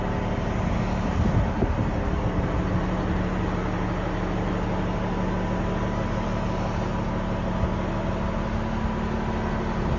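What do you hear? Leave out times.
Caterpillar 3406B inline-six diesel engine of a 1991 International Eagle dump truck idling steadily.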